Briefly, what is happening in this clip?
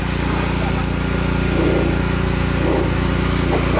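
Pressure washer running: a steady motor drone under the hiss of the water spray.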